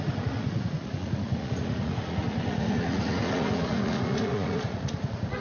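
Motorcycle engine running as it is ridden slowly, with steady low pulsing throughout. Its pitch rises from about halfway through as it picks up speed.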